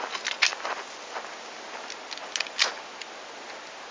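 Mostly quiet, with a few faint, short clicks and scuffs from a man moving into position with a pistol in hand; the clearest click comes nearly three seconds in.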